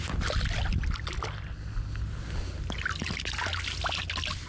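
Shallow lake water splashing and trickling irregularly, louder for about the first second and again around three seconds in.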